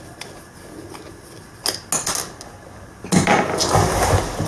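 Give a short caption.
Small pieces of plastic heat shrink tubing being handled: scattered faint clicks and taps.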